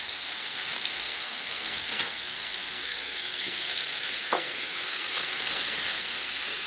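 Raw thin-sliced sirloin steak and bell pepper and onion strips sizzling on a hot Blackstone steel flat-top griddle, a steady frying hiss that grows a little louder about three and a half seconds in. A few brief soft clicks sound over it.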